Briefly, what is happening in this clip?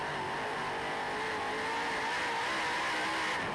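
Dirt late model race car's V8 engine at racing speed, heard from inside the car: the engine note climbs slowly.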